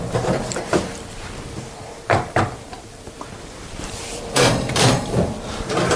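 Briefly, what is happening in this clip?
Kitchen handling noises as a silicone baking mat is handled on the worktop and slid onto an oven's wire rack: scattered knocks and clatters.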